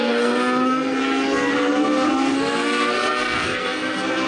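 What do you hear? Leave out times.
Historic Formula 1 race cars' engines at full racing revs, with more than one car heard at once. Each engine's pitch climbs steadily and drops back at every upshift as the cars accelerate through the gears, again and again.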